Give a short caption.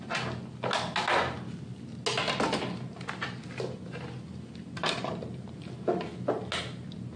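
Scissors cutting the edge of a thin plastic stormtrooper shin piece.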